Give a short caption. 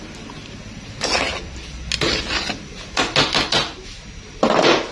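A utensil scraping and knocking against an aluminium pot while a thick stew is stirred.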